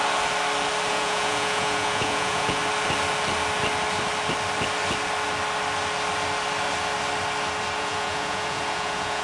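Hockey arena crowd cheering a home-team goal: a loud, sustained roar with scattered shouts and whistles that eases a little toward the end.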